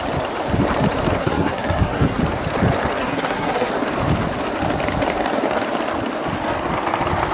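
An Accucraft live-steam model of a Pennsylvania Railroad T1 locomotive running along its track: a steady rushing hiss of steam exhaust and wheels on the rails, with irregular low thumps.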